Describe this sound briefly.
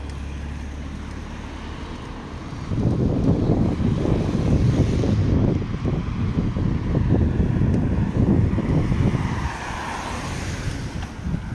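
Wind buffeting the microphone in gusts while cars drive past on a rain-soaked road, their tyres hissing on the wet asphalt, several passes swelling and fading.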